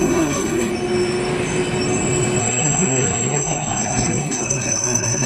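PKP Intercity passenger coaches rolling past at a platform, their wheels squealing in several steady high tones over a continuous rumble from the running gear. The last coach goes by about three and a half seconds in.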